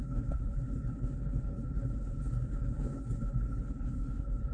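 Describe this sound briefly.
Room tone: a steady low hum with two faint steady whining tones, unchanging throughout, with a few faint clicks.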